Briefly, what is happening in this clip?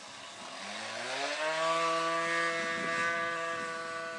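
Radio-controlled model biplane's 15 cc O.S. engine running in flight: its pitch climbs as the throttle opens, holds steady.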